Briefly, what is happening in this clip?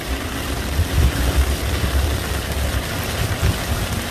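Rain falling into a puddle on pavement: a steady patter of drops splashing on water.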